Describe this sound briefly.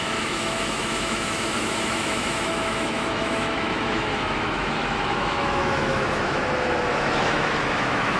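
Long freight train of cement silo wagons, hauled by a diesel locomotive, rolling past as it starts away, slowly getting louder.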